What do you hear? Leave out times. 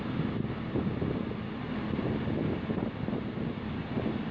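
Wind buffeting the microphone over the steady running rumble of a rail maintenance vehicle moving along the track, with a low engine hum.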